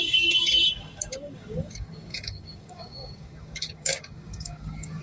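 Metal parts of a sewing machine's lower mechanism being fitted by hand: a loud, high metallic squeal lasting about a second, then a scatter of small metal clicks as the parts seat.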